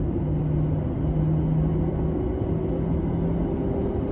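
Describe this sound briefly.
Cabin noise inside a Boeing 737-800 taxiing: the steady hum of its CFM56 engines at idle and the cabin air.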